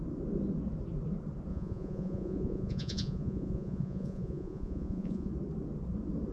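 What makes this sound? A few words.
ambient rumble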